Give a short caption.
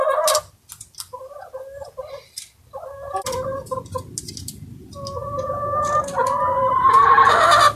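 Domestic hens clucking and calling, some calls drawn out, with scattered scuffling clicks as they hop and settle onto a wooden roost.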